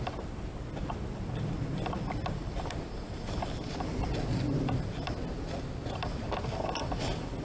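Footsteps on a dry dirt and leaf-litter path, with scattered sharp clicks and crackles at an uneven pace over a low rumble.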